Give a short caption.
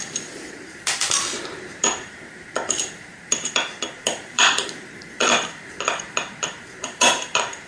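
Small screwdriver working the tiny screws of a hard drive's platter clamp ring.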